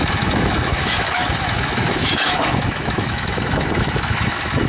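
Tractor diesel engine idling steadily. Two brief sharp sounds cut through it, the louder one about halfway through.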